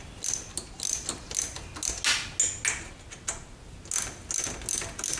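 Small hand ratchet with a 14 mm socket clicking on its return strokes as it loosens the front brake caliper mounting bolts of a Honda CBR1000RR by hand. The clicks come in a steady run, a few a second, with a brief pause about halfway.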